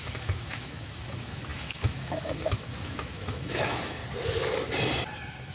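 Outdoor rural background with a steady high insect-like drone, soft clicks and rustles of hands mixing rice and fish on a banana leaf, and a brief low animal call about four and a half seconds in.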